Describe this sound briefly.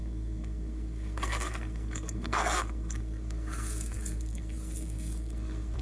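Small plastic containers and bottles being handled and opened: scattered clicks, taps and light rustles.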